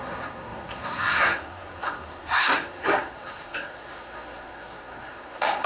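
Several short scraping strokes of a hand knife drawn along a steel rule, cutting paper patterns laid on thin sheet iron; two of the loudest come close together near the end.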